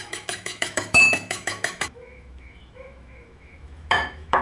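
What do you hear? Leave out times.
Kitchen preparation sounds in quick succession: two bursts of rustling noise.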